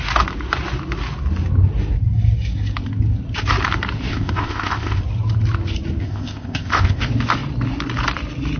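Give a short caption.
Hands crushing and crumbling dusty sand-and-cement balls: repeated gritty crunches at an uneven pace.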